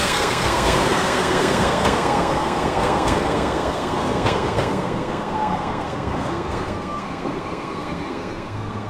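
A modern street tram passing close by, its wheels running on the rails with a steady rushing noise and a few sharp clicks, loudest in the first half. A faint high whine comes in over the second half.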